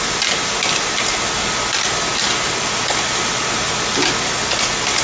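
Computer keyboard being typed on: single keystrokes clicking at an uneven pace, about two a second, over a faint steady hum.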